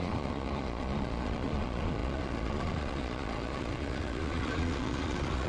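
Heavy diesel engine idling steadily: an even low rumble with a faint hum that fades about halfway through.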